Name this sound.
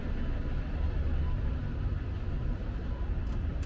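bus traffic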